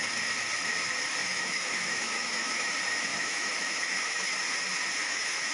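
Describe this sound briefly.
Large horizontal band sawmill running, its blade cutting lengthwise through a squared log: a loud, steady whine and hiss without pause.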